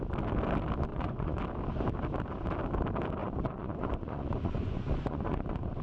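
Molten basaltic lava of the Erta Ale lava lake spattering and churning at the lake's edge: a steady rushing noise broken by many sharp crackles and pops, with wind on the microphone.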